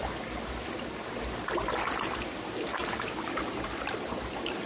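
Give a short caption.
Hands swishing a bunch of freshly picked wild herbs through a shallow stream, splashing the water in a few bursts.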